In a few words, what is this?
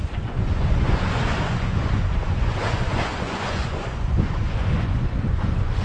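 bow wave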